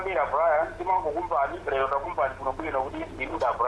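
Speech from a radio broadcast, with the thin sound of a narrow radio band.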